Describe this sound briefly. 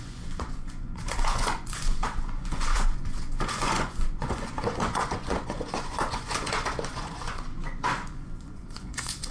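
Hockey card pack wrappers being torn open and crinkled, with cards slid out and handled: irregular crinkling, tearing and small clicks that come and go in spells.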